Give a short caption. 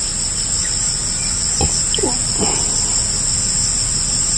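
Steady high-pitched insect drone.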